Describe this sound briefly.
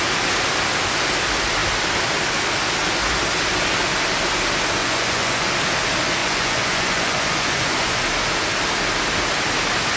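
Steady rushing of flowing water, like a stream or small waterfall, unchanging throughout.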